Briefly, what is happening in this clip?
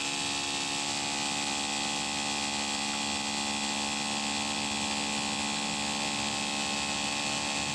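Electric pressure sprayer's pump motor running with a steady hum.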